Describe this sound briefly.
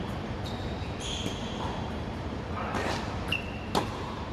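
Tennis rally on a hard court.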